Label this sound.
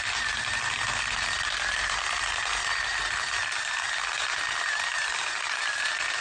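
salt grinder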